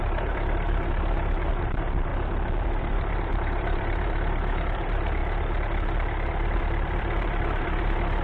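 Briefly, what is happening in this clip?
The 1961 Massey Ferguson 65's 3.3-litre four-cylinder diesel engine runs loud and steady under load, pulling a Ransomes three-furrow reversible plough through the ground.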